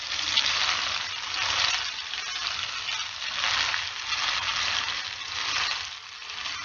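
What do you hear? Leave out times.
Gram-flour-battered fish pakora pieces deep-frying in hot oil in a pan, sizzling steadily.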